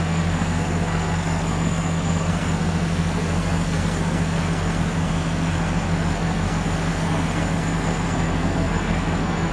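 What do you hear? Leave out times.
Cat D9T track-type bulldozer's diesel engine working under load as it pushes coal on a stockpile, a steady low drone that holds constant, with a faint high whine drifting slowly up and down in pitch.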